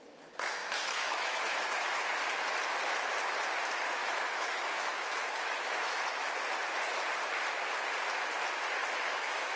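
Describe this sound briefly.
Congregation applauding.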